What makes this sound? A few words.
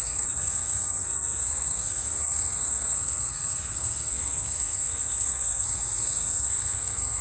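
insects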